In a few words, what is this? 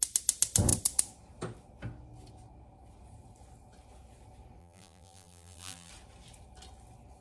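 gas stove igniter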